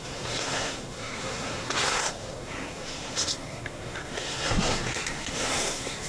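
Handling noises at a small wood stove: short bursts of rustling and scraping, then a dull thump just under five seconds in and a few sharp clicks as the stove's door is worked open.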